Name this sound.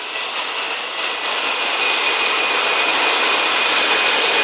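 forklift AGV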